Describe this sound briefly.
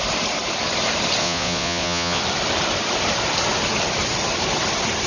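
Heavy downpour of rain falling on a garden and paved patio, a steady even hiss.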